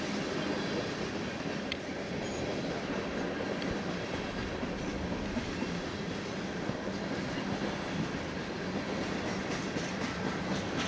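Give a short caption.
The cars of a long mixed freight train rolling past.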